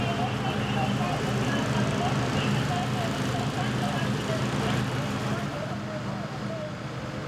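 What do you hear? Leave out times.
Steady low hum of fire-service engines and pumps running at a fire scene, with firefighters' voices in the background.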